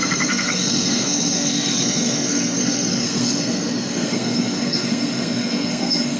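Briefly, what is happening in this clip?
Outdoor insect chorus: a steady high-pitched buzzing.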